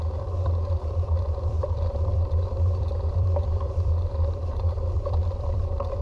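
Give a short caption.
Steady low rumble of wind and road noise on the microphone of a camera riding along on a bicycle.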